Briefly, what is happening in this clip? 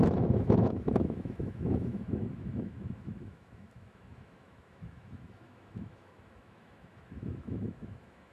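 Wind gusting against the microphone.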